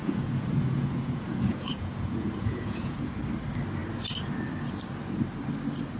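Scattered small sharp clicks and ticks over a steady low rumbling background, with one louder click about four seconds in.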